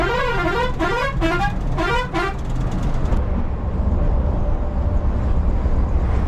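A multi-tone vehicle horn warbling rapidly up and down in pitch, which stops about two and a half seconds in. Under it and afterwards comes the steady low rumble of a bus running at highway speed.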